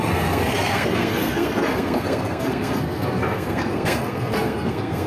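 Passenger train running at speed: a steady rumble of wheels on rails, with a few sharp clicks, the loudest about one and a half seconds in and another about three and a half seconds in. Heard from an open carriage window.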